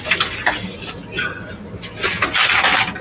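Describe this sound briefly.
A stack of papers and books being pulled off a wooden shelf and handled.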